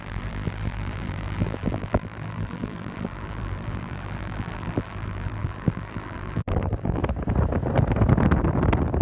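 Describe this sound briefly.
Wind buffeting the microphone, over car and traffic noise from a moving car.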